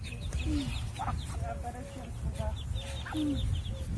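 Muscovy ducklings peeping: a faint, continuous string of short, high, falling chirps, with a few lower short calls from an adult bird among them.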